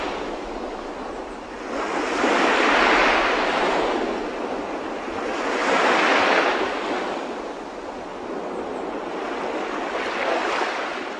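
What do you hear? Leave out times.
Ocean surf: waves washing in.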